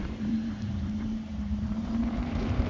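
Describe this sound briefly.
Engine of a Land Rover Freelander being driven hard across a grass field, with heavy wind buffeting on the microphone. The sound swells and fades in loudness as the car comes and goes.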